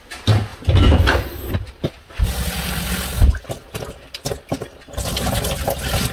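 Water running from a kitchen tap in two spells of about a second each, with knocks from handling things on the counter before them.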